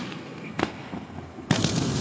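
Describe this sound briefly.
Aerial fireworks shells bursting overhead: a run of booms.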